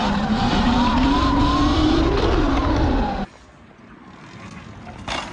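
Electric dirt bike being ridden, its motor whine rising and falling in pitch over a heavy rushing noise. The sound cuts off abruptly about three seconds in, leaving a quieter background with a single knock near the end.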